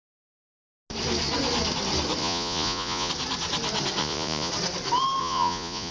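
Silence for about the first second, then Merkur tinplate toy trains running on their metal track with a fast, even clatter. Near the end a short whistled tone rises and falls once.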